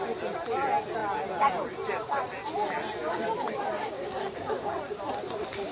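A group of people chatting, several overlapping conversations too indistinct to make out, with a laugh near the end.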